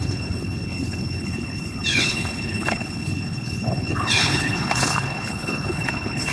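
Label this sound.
monkey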